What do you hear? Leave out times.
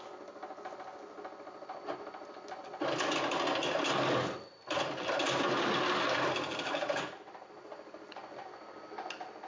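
Inverter-driven column drill press running at about 380 rpm with a steady high whine.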